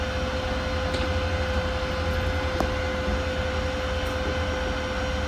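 Steady background hum and hiss with a constant tone, and one short click about two and a half seconds in.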